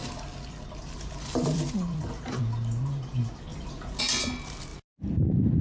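A stainless steel fry pot and mesh basket being handled, with plastic wrapping rustling and a sharp metal clink about three and a half seconds in. The sound cuts off abruptly about four and a half seconds in, and louder low sound follows.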